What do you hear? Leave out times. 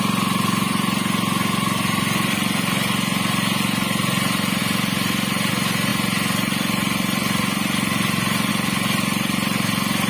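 Honda GP200 196 cc single-cylinder four-stroke OHV petrol engine running steadily at a fast, even speed.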